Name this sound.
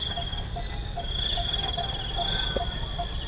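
insects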